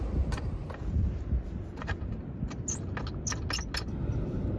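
Steel pipes, wire cables and clamps of a portable bar clinking and scraping as they are handled and fitted together. There are several sharp metal clicks, the loudest a pair about three and a half seconds in, over a steady low rumble.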